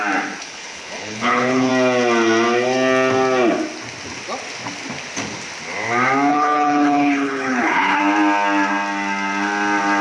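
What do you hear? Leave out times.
Cattle mooing: about six long, drawn-out calls that come in two groups.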